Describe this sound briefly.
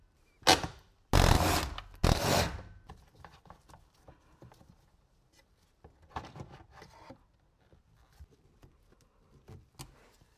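Hand-tool work on a car's shifter assembly.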